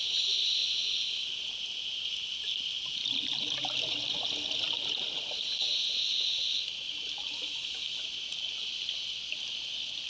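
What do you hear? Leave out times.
Scuba diver breathing through a regulator underwater.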